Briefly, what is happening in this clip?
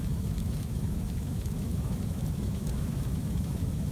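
Wood bonfire burning, with scattered crackles and pops over a steady low rumble.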